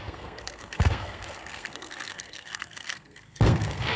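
Fireworks going off: a bang right at the start, another about a second in, scattered crackles, then two more bangs close together near the end, each booming and trailing off.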